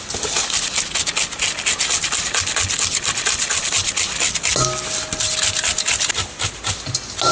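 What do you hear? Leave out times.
Pieces of raw fish being rubbed with salt and washed by hand in water in a stainless steel bowl.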